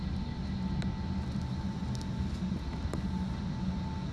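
Cabin noise of an Airbus A380 rolling on the ground after landing: a steady low rumble with a faint steady whine, and two sharp knocks about one and three seconds in.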